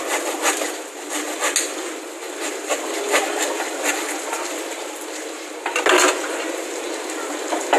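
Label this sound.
wood cutting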